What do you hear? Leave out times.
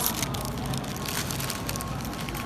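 Warehouse-store background noise.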